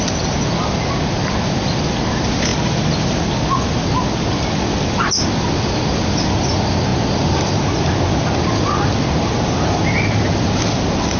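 Outdoor park ambience: a steady low rumble with faint, scattered short bird calls, and one brief sharper chirp about halfway through.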